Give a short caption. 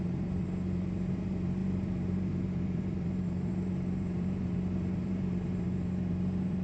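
1995 Ford 7.3 Powerstroke turbo-diesel V8 pulling hard under load while towing about 10,000 lb up a long grade with overdrive locked out, heard from inside the cab. It makes a constant deep drone at one steady pitch, through a 3.5-inch downpipe with no muffler or cat.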